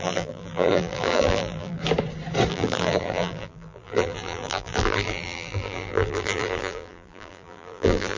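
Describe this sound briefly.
Kitchen knife scraping and slicing along the packing tape of a cardboard box in irregular strokes, with a few knocks as the box is handled.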